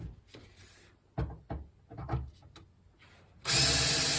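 Cordless drill starting up near the end and running steadily, working into the car's trunk sheet metal to fix a part with screws. Before it come a few light knocks of parts being handled.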